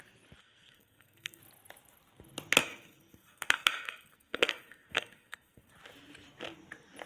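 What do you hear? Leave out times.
Biting into and chewing a chocolate bar.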